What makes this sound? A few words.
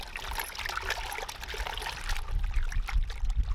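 water splashing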